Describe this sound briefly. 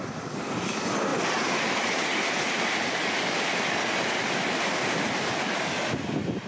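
An LNER Azuma high-speed train passing close by at speed.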